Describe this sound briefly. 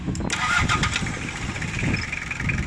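Toyota 2C four-cylinder diesel engine running.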